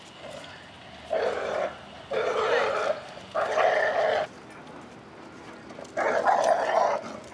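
A leash-reactive dog barking aggressively at another dog walking by, in four loud outbursts of half a second to a second each.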